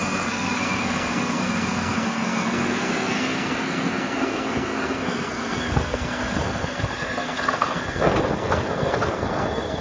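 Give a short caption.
John Deere four-wheel-drive tractor's diesel engine running steadily under load as it pulls an AerWay aerator and rolling-basket harrow, growing louder as it comes close.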